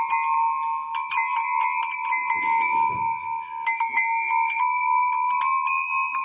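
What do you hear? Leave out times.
Metal goat bells shaken by hand, their clappers striking rapidly in a continuous jangling ring.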